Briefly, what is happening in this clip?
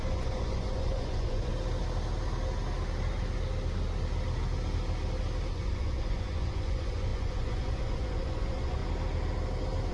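Hitachi excavator's diesel engine running under load.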